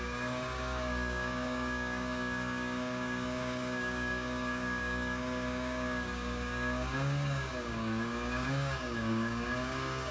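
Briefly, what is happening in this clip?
Portable fire pump's engine on a small fire truck running at a steady speed.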